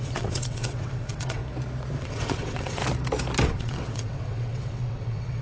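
Steady low hum of the Range Rover Sport with its engine idling, with a few light clicks of handling inside the car and one sharp, loud thump about three seconds in, a door or lid being shut.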